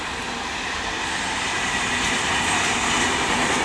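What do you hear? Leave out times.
A train running past on a nearby track.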